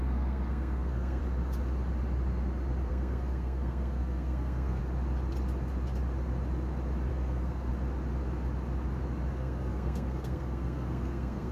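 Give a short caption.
Steady cabin noise inside an Airbus A320 in flight: a deep rumble from the engines under the rush of air along the fuselage.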